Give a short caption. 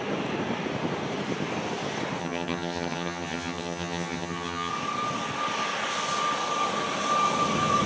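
Boeing 737-800's CFM56-7B jet engines running as the airliner rolls along the runway after landing.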